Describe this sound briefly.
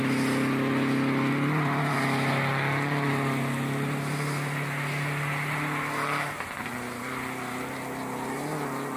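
Subaru WRX STI rally car's flat-four engine running hard out of sight, growing gradually fainter.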